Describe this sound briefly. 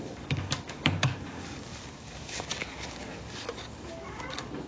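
Scattered small clicks and taps as a pin is pressed home into a Rover P5B gear lever's plastic spherical bush with a slim tool, among rustling of gloved hands.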